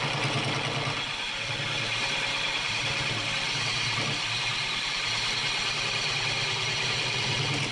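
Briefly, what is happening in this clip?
Woodturning lathe turning a 1-inch cast iron tool-rest post while a hand-held bit cuts it: a steady scraping cutting noise over the lathe's low hum.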